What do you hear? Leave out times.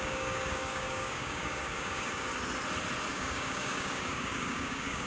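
Caterpillar 330F L tracked excavator's diesel engine running steadily while the boom and bucket are worked. A steady whine rides on top and shifts pitch a few times.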